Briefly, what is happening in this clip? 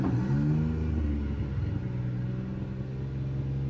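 Bucket truck engine running steadily at a held speed.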